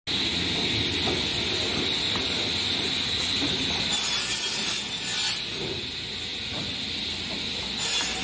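CNC wood cross-cut saw running with a steady high whine while its pusher feeds a wooden beam, with a burst of hiss about four seconds in and another near the end.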